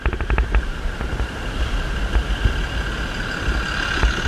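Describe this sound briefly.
Road and wind rumble on a bicycle-mounted action camera's microphone while riding in traffic, with a bus running close alongside and a faint steady whine.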